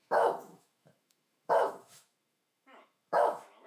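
Dog barking at a cat on the television: three single loud barks, about a second and a half apart.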